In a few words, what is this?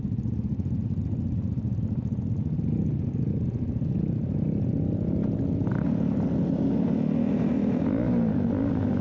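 kart engine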